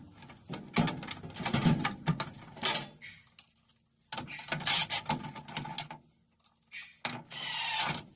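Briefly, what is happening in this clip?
Hands working on a top-load washing machine's control console: irregular clicks, knocks and rattles as wire connectors and the metal board cover and plastic console are handled during control-board installation.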